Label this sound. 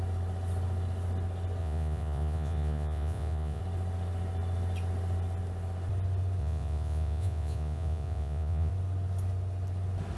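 boat engine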